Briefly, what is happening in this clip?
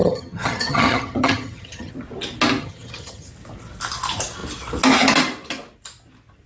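Metal spoons and chopsticks clinking and scraping against bowls and a metal serving tray during a meal, in irregular clatters on and off.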